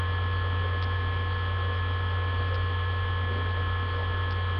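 Steady low electrical hum with faint high steady whine tones above it, unchanging throughout.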